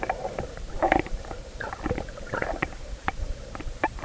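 Underwater sound picked up by a submerged camera: a muffled, steady low rumble of water with irregular short clicks and gurgles scattered through it.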